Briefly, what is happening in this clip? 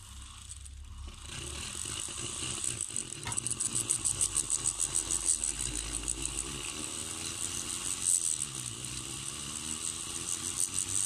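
Pen-style high-speed rotary grinder with a small burr cutting the hardened filler in the intake valve port of a Piaggio Ciao moped's aluminium crankcase.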